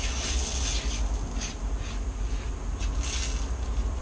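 Ground spices (chili, cumin and coriander powder) frying in ghee in a non-stick frying pan: a soft sizzle, with a spatula stirring and scraping the pan in two short strokes, about half a second in and about three seconds in, over a steady low hum.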